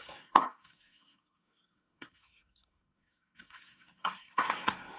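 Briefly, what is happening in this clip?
Dry balls of packed yellow-brick dust crushed by hand in a tub.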